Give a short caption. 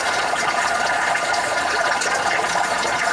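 Steady rain from a thunderstorm, falling and running off in a continuous even wash of noise.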